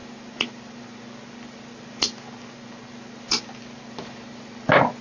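Side cutters snipping off soldered capacitor leads on a circuit board: three sharp snips roughly a second and a half apart, then a heavier knock about four and a half seconds in, followed by a light click.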